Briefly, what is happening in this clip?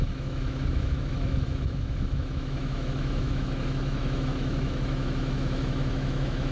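Fire truck's diesel engine running steadily to drive the hydraulics of a PMT-25D aerial platform while its boom is raised, with a steady hum.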